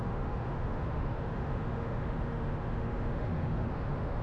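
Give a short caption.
Ferrari GTC4Lusso with a Capristo exhaust driving at speed.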